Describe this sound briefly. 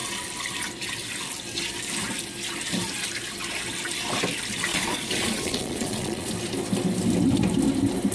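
Kitchen tap running cold water into the sink while boiled glass noodles (dangmyeon) are rinsed under it.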